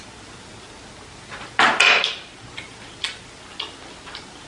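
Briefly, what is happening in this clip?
Close-miked eating of a spoonful of jasmine rice in butter sauce: soft wet mouth clicks while chewing.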